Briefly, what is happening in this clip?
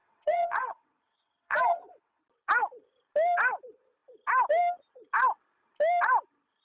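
Recorded bird call of the berkik (snipe), as used to lure the bird.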